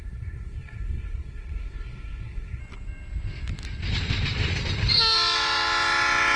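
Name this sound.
train horn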